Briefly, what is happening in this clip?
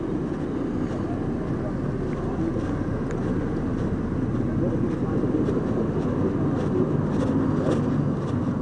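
Steady road and engine noise of a car driving slowly, heard from inside the vehicle.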